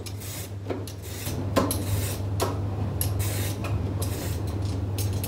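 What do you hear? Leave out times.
Carrot being peeled by hand.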